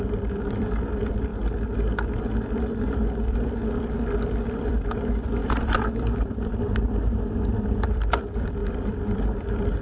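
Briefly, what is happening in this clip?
Strong wind buffeting the microphone of a camera on a moving bicycle: a constant deep rumble, with scattered sharp ticks throughout.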